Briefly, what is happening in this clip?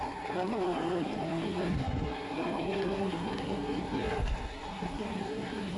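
Electric mountain bike's motor whining, its pitch rising and falling with speed, over tyre noise on a dirt trail, with several knocks and rattles as the bike goes over bumps.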